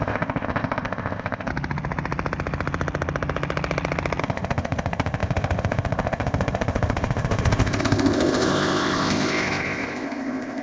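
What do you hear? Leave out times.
Helicopters flying low overhead, their rotors making a fast, steady chop over a steady hum.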